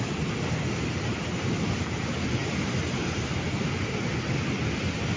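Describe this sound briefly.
Steady, loud rush of water from a dam's open spillway gates and the fast, swollen river below them.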